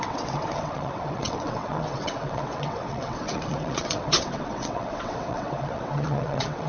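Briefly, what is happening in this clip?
Utility knife cutting and trimming thin shrunk-on plastic film around the bottom of a glass jar: scattered small clicks and scrapes over a steady faint hum.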